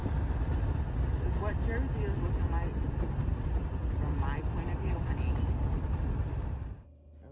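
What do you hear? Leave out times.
Road noise inside a moving car's cabin at highway speed.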